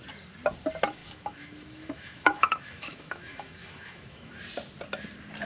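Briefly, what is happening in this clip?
Firewood logs knocking and clattering against one another as they are pulled off a woodpile: a string of sharp, irregular wooden knocks.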